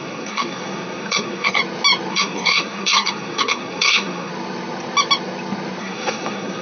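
A Weimaraner puppy at play, with quick runs of short, high-pitched squeaks, most of them in the first half, a few more around four and a half seconds in, then they stop.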